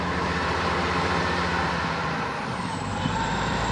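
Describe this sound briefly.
Clark Michigan 475B wheel loader's diesel engine working under load as it lifts its bucket over a dump truck.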